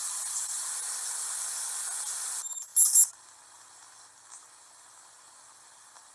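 Steady static hiss of VHS-style analog-horror footage that cuts off abruptly a little under three seconds in, followed by a brief, loud burst of high-pitched static, then only a faint hiss.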